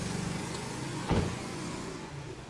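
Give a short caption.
A car engine running steadily.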